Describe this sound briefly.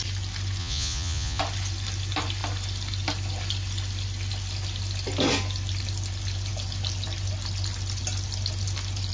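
Small whole river fish shallow-frying in hot oil in a nonstick frying pan, a steady sizzle over a low hum.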